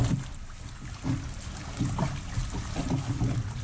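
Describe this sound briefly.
Wind buffeting the microphone, with choppy water lapping against a bass boat's hull in irregular low thumps.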